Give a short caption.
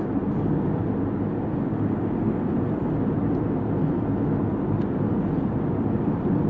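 Steady road and engine noise of a moving car, heard from inside the cabin.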